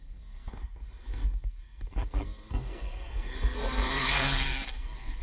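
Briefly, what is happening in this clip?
Dirt bike engine revving repeatedly, its pitch climbing and dropping several times, with low rumbling and knocks on the microphone.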